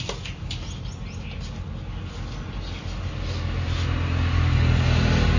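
A motor vehicle's engine running with a low steady hum that grows louder from about three seconds in, as if drawing closer. A few light clicks and brief bird chirps come in the first two seconds.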